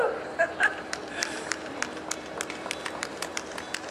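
The end of a shouted word, then one person clapping steadily, about three sharp claps a second.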